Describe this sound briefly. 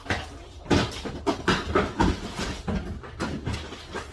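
Small cardboard medicine boxes and plastic packages knocking and rustling as they are handled and packed into a cardboard carton: a string of short, irregular knocks with rustling between them.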